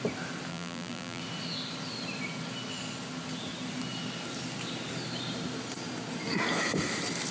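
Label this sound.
cat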